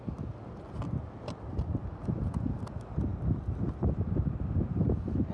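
A knife cutting through the rubbery bell of a dead cannonball jellyfish on a plastic cooler lid: irregular low thumps and scrapes, with a sharp knock at the start. Wind buffets the microphone throughout.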